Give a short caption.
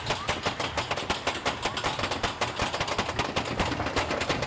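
Roller coaster chain lift: the anti-rollback dogs clacking in a rapid, even rattle as the chain hauls the train up the lift hill.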